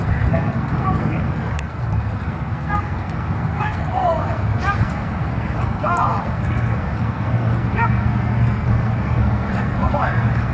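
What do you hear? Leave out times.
A dog barking and yipping a few times in short calls.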